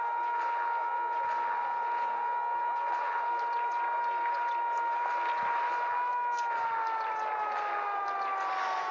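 A steady, siren-like pitched tone with overtones over a noisy trackside background, sliding down in pitch over the last few seconds.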